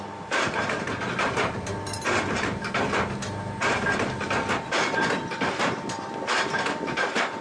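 A hand hammer strikes a steel chain link held in pliers on a steel block, closing the link: sharp metal clanks about once a second, each with a short ring. Lighter clinks of chain and tools fall between the blows.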